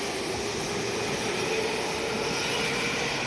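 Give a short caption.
JR 205-series electric commuter train accelerating away.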